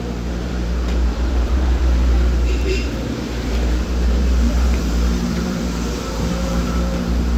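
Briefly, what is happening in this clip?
Inside a tram car, a steady low rumble with a layered hum.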